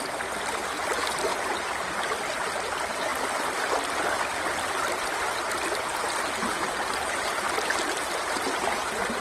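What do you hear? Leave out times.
The Spree river rushing: a steady, even water noise with no breaks.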